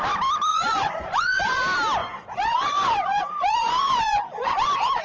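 Several women screaming in fright, a string of high-pitched overlapping screams with brief gaps, one held longer about one and a half seconds in.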